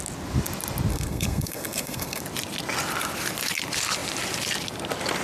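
Release liner being peeled off the mastic tape on a metal pipe boot's flange: a run of faint crackling and small tearing sounds, sharpest about three and a half seconds in.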